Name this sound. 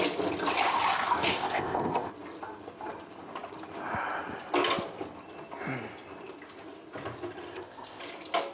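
water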